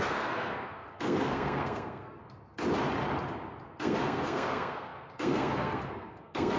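Kel-Tec KSG pump-action bullpup shotgun fired seven times, about one shot every second and a half, each blast trailing off in the long echo of an indoor range.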